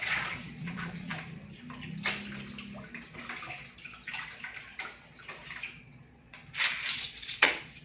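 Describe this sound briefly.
Dishes being washed at a kitchen sink: tap water running and splashing on and off, with plastic bowls and dishes knocking together.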